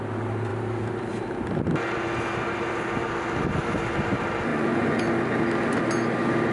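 Steady mechanical hum and whine of aircraft machinery on a flight line, holding a few even tones. The sound changes abruptly about one and a half seconds in, and a few faint ticks come near the end.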